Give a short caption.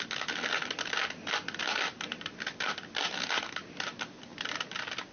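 A 3x3 Rubik's Cube turned rapidly by hand.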